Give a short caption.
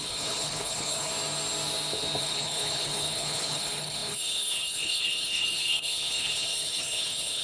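A spindle moulder fitted with a saw blade runs steadily while sawing through the sides of a wooden box to cut its lid off.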